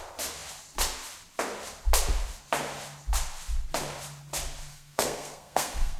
steps staircase
Walking up and down the stairs of an apartment building, recorded with a pair of AKG C391B's.
apartment, building, feet, footsteps, reverberant, staircase, stairs, stairway, steps, tiles, walk